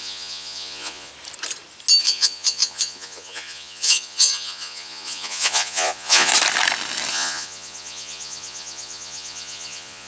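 Metallic clinks and taps of a small brass Lenk alcohol torch being handled, its brass cap and fittings knocking together with short bright rings. About six seconds in comes a scratchy rush lasting about a second.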